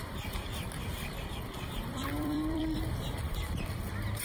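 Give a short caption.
Cattle lowing.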